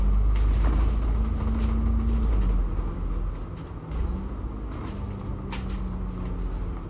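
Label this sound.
bus engine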